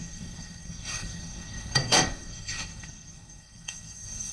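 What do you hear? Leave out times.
Wood fire crackling in a cast iron cook stove's firebox.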